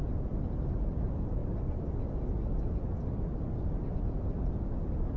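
Steady, low-pitched noise with no distinct events, even and unchanging throughout.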